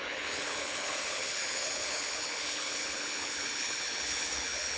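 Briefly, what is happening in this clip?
Hydraulic pump of an RC Mercedes-Benz Arocs tipper truck whining as it raises the loaded tipper bed.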